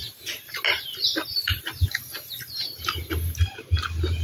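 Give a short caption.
Small birds chirping over the scene, with short clicks and eating sounds from a spoon and plate.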